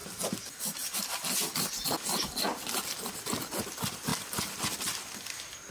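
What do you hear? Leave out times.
Knife cutting lengthwise through a whole J33 jackfruit's spiky rind, a run of short, irregular crackling cuts as the blade works down through the fruit.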